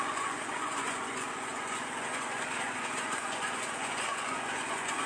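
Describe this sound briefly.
Small engine running steadily, driving an areca-nut cracking machine, with a continuous crackling clatter of nuts being cracked and shelled as they are fed through.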